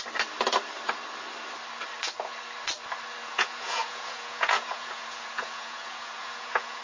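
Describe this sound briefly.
Pneumatic brad nailer firing nails into plywood edges: about a dozen sharp shots in quick clusters, over a faint steady hum.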